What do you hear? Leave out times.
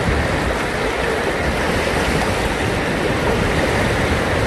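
Small waves washing and breaking on the shore: a steady, even rush of water.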